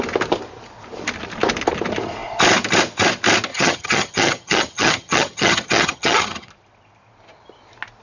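Impact wrench hammering on a front wheel-hub bearing bolt in quick, even pulses, about four a second, for about four seconds, then stopping. It is breaking the bolt loose. A couple of seconds of lighter irregular knocks come before it.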